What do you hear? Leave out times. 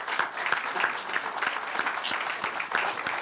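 Audience applauding.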